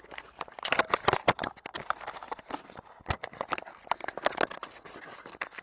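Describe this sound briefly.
An action camera being handled right at its microphone: fingers scraping, rubbing and knocking on the camera and its mount as it is adjusted.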